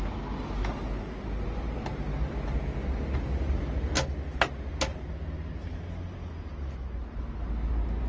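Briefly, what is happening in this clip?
Scattered sharp plastic and metal clicks and taps as a sandwich toaster's thermostat switch and housing are fitted back together by hand.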